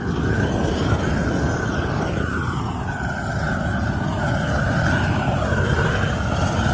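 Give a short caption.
A propane weed torch burning weeds out of the joints of interlocking pavers: a loud, steady rushing flame noise.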